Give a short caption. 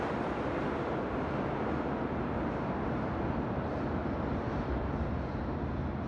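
New York City subway train rumbling off through the tunnel just after running through the station.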